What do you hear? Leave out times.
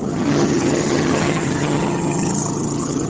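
A procession of cruiser and touring motorcycles riding past one after another, their engines running loud and continuous. The pitch swells and falls as each bike goes by and accelerates.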